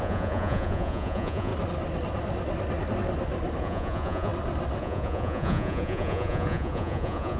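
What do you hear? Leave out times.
Outboard motor of a Triton bass boat running steadily at low speed as the boat idles away from the dock.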